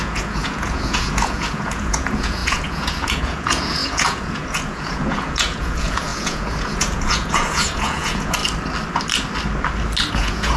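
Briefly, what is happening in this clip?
Close-miked chewing and biting of chicken samosa pastry and a raw green chilli, with many sharp, irregular crunches and crackles throughout.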